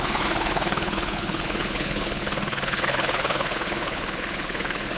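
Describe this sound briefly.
Helicopter flying low overhead.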